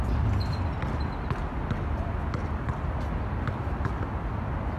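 A basketball bouncing on an outdoor hard court as a player dribbles: sharp bounces about twice a second over a steady low background rumble.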